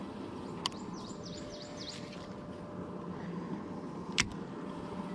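Open-water ambience with a steady low hum and a faint steady whine. A bird gives a quick series of high descending chirps after about a second and a half. Two sharp clicks sound, one about half a second in and one later.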